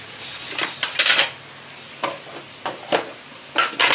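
Kitchenware clattering: a handful of short clinks and knocks of utensils against a glass mixing bowl and metal llanera tins, the sharpest pair near the end.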